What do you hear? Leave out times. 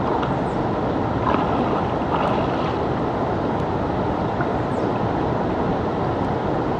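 Shallow river flowing: a steady rush of moving water.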